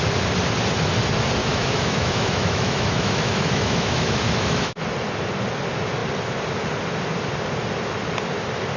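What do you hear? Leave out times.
Floodwater rushing in a swollen river, a steady loud rush of turbulent whitewater.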